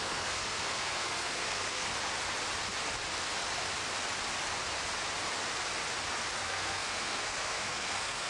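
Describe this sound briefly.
Heavy rain mixed with hail pouring down, a loud, dense, steady hiss.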